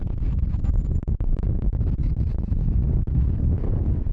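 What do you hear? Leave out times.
Wind buffeting the camera's microphone: a loud, uneven low rumble that comes in gusts.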